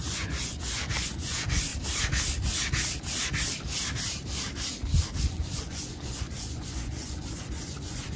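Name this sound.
sandpaper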